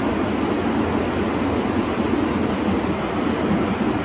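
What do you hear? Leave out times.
EU07 electric locomotive with a steady high whine over a low rumble.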